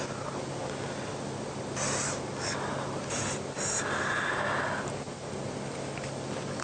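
Close-miked eating sounds: a short loud hiss at the start, then soft rustles and breaths as a lettuce wrap is handled. Near the end comes the crisp crunching of a big bite into a lettuce wrap of pig's trotters and kimchi.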